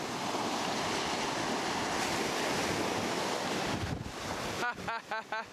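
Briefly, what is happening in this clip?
Ocean surf washing onto the shore, with wind buffeting the microphone.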